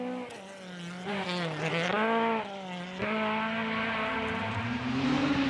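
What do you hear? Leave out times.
Classic rally cars on a gravel special stage, their engines revving hard and climbing through the gears as they come past one after another. Each pass-by ends with the engine pitch dropping sharply as the car goes by.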